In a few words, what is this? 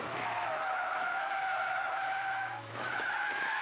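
drift car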